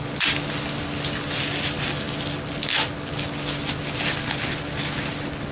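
Clear plastic packaging being handled and torn open, crinkling softly, with two sharp crackles: a loud one about half a second in and another about three seconds in.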